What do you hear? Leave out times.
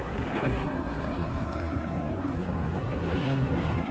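Road traffic at a busy city intersection: a steady rush of passing vehicles.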